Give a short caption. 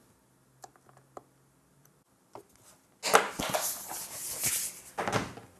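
Handling noise from an aluminium MacBook Air laptop on a desk. A few light clicks come first.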